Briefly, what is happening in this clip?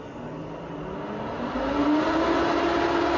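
SuperMicro FatTwin server node powering on.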